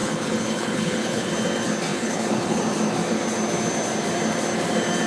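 Heidelberg SORMZ sheet-fed offset printing press running, a steady mechanical whir with a faint high whine over it.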